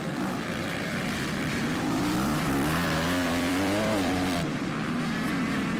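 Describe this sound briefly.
Several motocross and enduro dirt bikes racing past on a dirt track. Their engines repeatedly rev up in pitch and drop back as the riders shift and accelerate.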